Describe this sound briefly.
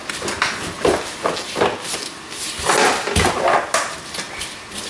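Irregular knocks and clatters of hard plastic toys being handled and bumped by a toddler, with about five sharper knocks spread through.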